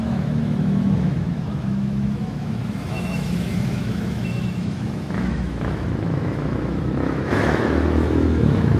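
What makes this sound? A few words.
vehicle engine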